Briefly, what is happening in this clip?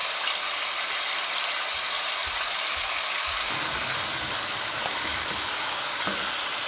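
Spiced chicken pieces sizzling in hot oil in a metal pot, a steady hiss, with a spoon knocking and scraping against the pot now and then as it is stirred.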